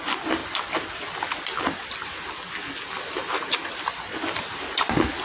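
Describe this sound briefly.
A person chewing and biting food close to a clip-on microphone, with many short, sharp clicks at an uneven pace.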